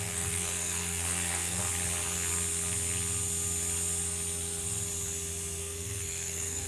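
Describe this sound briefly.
Align T-Rex 500 electric RC helicopter hovering, its brushless motor and rotor blades giving a steady whine at constant speed.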